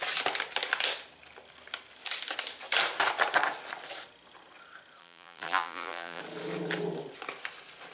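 Crinkling of a plastic snack bag being opened and handled, in three spells.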